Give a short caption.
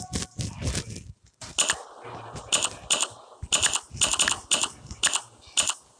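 Key-press clicks from a phone's on-screen keyboard as a message is typed.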